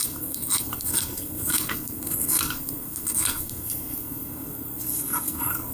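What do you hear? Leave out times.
Hand file scraping across a metal watch case's lugs in short, irregular strokes, a rough cut to take out dents and cuts in the worn edges.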